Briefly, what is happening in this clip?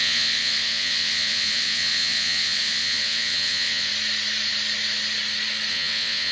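Pressure washer running with a foam cannon, spraying soap foam onto a pickup: a steady motor-and-pump hum under the loud hiss of the foam spray.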